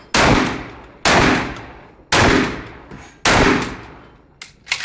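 Shotgun fired four times in quick succession, about a second apart, each shot loud and sharp with a tail that dies away. A few small sharp clicks follow near the end.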